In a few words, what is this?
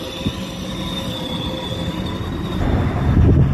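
electric motor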